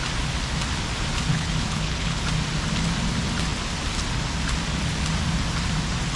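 Steady rain falling, with individual drops ticking close by now and then over a steady low rumble.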